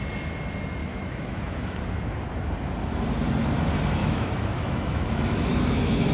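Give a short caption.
EMD SD70ACe diesel locomotives of a freight train running as they approach.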